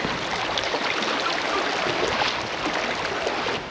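Shallow creek water running, with splashing as bare feet wade through it over the rocks. The sound drops suddenly to a quieter hiss near the end.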